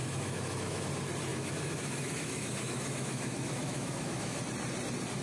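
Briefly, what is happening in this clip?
An Indonesian Railways diesel-electric locomotive and a long train of stainless-steel passenger coaches passing through a station at speed without stopping, with a loud, steady rumble of wheels on the rails that fades slowly.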